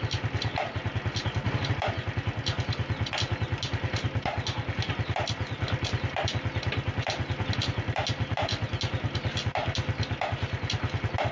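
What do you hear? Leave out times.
Honda Supra X 125 FI's single-cylinder four-stroke engine idling.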